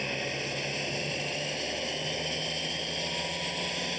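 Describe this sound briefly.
Steady engine drone from motor vehicles running alongside a bike race, with a faint tone slowly rising in pitch.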